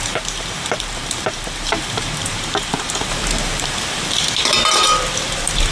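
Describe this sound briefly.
Cellophane wrapper crinkling as a pack of mosquito coils is unwrapped and the coils pulled apart, over steady rain.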